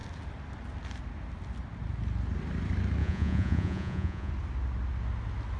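A road vehicle driving past: its low rumble swells about one and a half seconds in and fades toward the end.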